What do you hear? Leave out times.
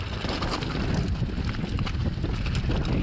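Wind buffeting the microphone on a descending mountain bike, mixed with the tyres running over rocky dirt and the bike rattling and knocking on the rough trail.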